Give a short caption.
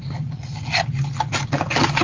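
Packaging being torn open and handled.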